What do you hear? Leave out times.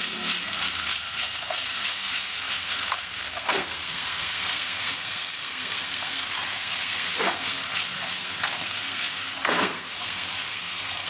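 Shimeji mushrooms sizzling in oil in a frying pan as they are stirred and tossed with a wooden spatula and chopsticks. A few sharp knocks of the utensils against the pan break the steady sizzle.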